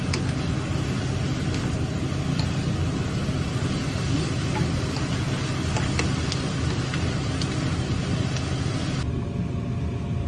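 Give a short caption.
Dumplings sizzling in sauce in a frying pan while a spatula stirs them. Later the sizzle drops away, and a few sharp clicks come from the spatula knocking against the pan as the dumplings are scraped out onto a plate, over a faint steady hum.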